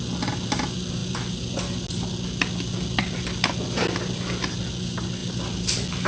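Meeting-room background noise: a steady low hum with scattered small clicks and rustles, several of them close together in the middle of the stretch.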